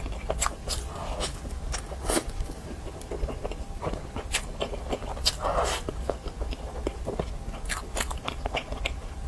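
Close-miked mouth sounds of a person biting into and chewing a soft custard-filled pastry: wet smacks and many small scattered clicks.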